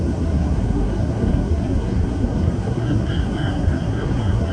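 Wind buffeting the microphone over the steady low rumble and hum of the ferry's machinery, heard from the open deck. From about two seconds in, faint chirps repeat a few times a second.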